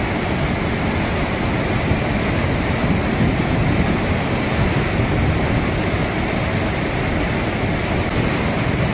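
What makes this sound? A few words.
flood river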